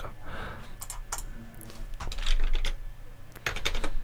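Computer keyboard typing and clicks, faint and in irregular short clusters, at a desk.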